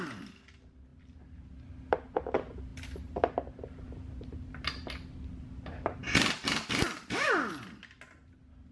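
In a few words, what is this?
impact wrench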